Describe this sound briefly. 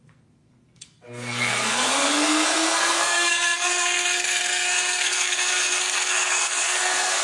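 Electric power tool cutting a right-hand cope in wooden base shoe moulding.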